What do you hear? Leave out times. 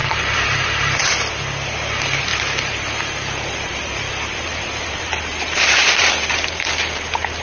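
Steady high-pitched drone of insects.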